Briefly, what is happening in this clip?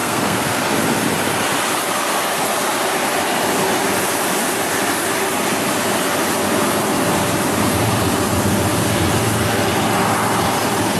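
Jet airliner engines running at taxi power: a steady, even rushing noise with a faint hum in it.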